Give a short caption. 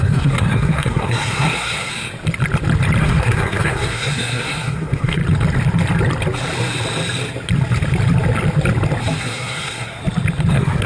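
A scuba diver's regulator breathing, heard through the camera housing underwater.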